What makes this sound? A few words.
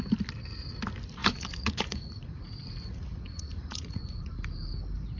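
serving utensil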